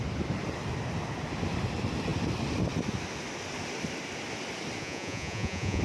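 Fast-flowing muddy floodwater rushing past in a steady noisy wash, with wind buffeting the microphone in gusts, the strongest about five and a half seconds in.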